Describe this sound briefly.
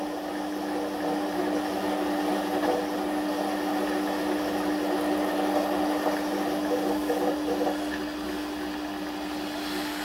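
Güde GMD 400 mini metal lathe running at low speed with a steady motor and gear hum while a parting tool cuts a groove into a steel threaded stud.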